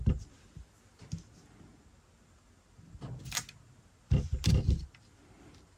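Soft knocks and clicks of stamping supplies, an ink pad and a clear stamp, being handled and set down on a craft table: a few knocks near the start, a sharper click about three seconds in, and another few knocks about four seconds in.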